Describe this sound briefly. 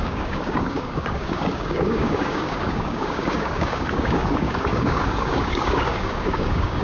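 A kayak paddled through rough open-sea swells: water rushing and splashing against the hull in irregular surges.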